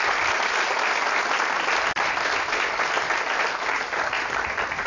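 Audience applauding a lecture at its close, steady, then thinning out near the end.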